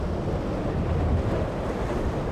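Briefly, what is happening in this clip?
Rough surf breaking and rushing, with wind buffeting the microphone into a heavy low rumble, loud and steady throughout.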